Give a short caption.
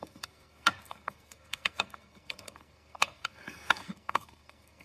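Steel shift forks and the horseshoe interlock of a Tremec T5 transmission's shift cover clicking and clinking as they are worked into the shift rail block by hand.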